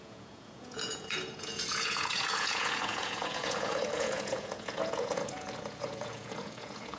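Hot palm-sugar agar-agar liquid poured from a steel pot through a fine mesh strainer into a stainless steel jug: a few light metal clicks about half a second in, then a steady splashing pour that slowly fades toward the end.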